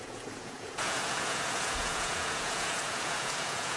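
Shallow stream water running, then about a second in an abrupt cut to a louder, hissier, steady rush of water.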